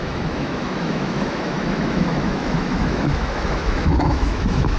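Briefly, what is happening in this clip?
Steady rush of water from the partly frozen Njupeskär waterfall and the stream below it.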